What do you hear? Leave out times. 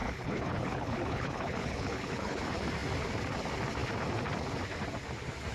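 Wind rushing over the microphone of a moving motorcycle, a loud, steady, deep rush with the bike's engine and road noise underneath.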